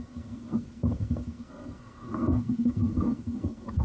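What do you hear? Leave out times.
Irregular low thumps, knocks and rubbing close to the microphone as a paddler shifts about in a plastic kayak and handles his gear.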